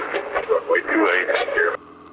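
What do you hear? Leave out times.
Light aircraft's engine and propeller droning steadily in the cockpit.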